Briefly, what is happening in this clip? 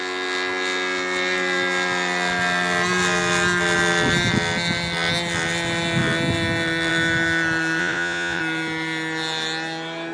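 The 10 cc petrol engine of a radio-controlled model Beagle B121 running steadily in flight.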